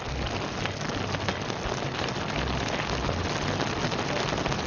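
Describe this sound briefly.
A pot of gochujang stew ramen bubbling steadily as it simmers, with fine crackling.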